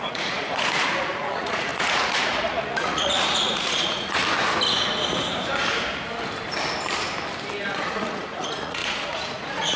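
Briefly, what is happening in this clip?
Badminton play echoing in a large gym hall: sharp racket strikes on the shuttlecock, footfalls and brief shoe squeaks on the wooden court floor.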